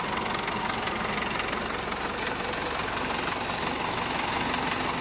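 Sonalika 750 tractor's turbocharged diesel engine running steadily, heard up close beside the open engine bay.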